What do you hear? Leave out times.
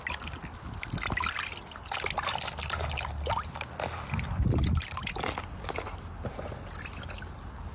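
Water sloshing and trickling, broken by many irregular sharp splashes and knocks, as in food preparation with water in a basin.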